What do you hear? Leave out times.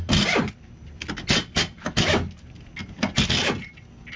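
Nuts being spun off the threaded studs of a wheel spacer on an axle hub by hand.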